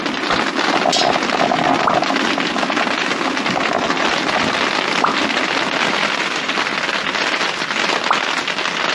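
Charcoal fire in a barbecue grill crackling and hissing steadily, with many small clicks and a few sharper pops, freshly fanned with a blow-pipe.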